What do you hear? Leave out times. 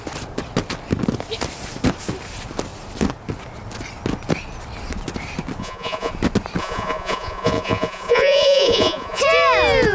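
Children's bare feet and hands landing on folding gymnastics mats in repeated hopping jumps.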